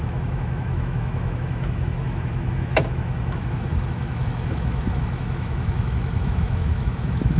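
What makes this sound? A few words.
car engine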